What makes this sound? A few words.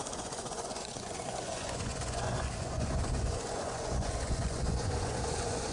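skateboard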